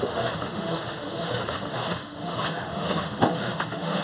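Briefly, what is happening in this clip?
Consul CWG12 top-loading washing machine agitating a load of cleaning cloths: the motor hums steadily while the agitator churns soapy water and cloth back and forth. The churning rises and falls.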